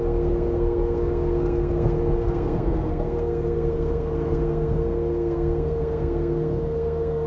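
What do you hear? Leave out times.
Diesel engine of a tracked Cat compact machine working under load, with a steady high hydraulic whine over the engine.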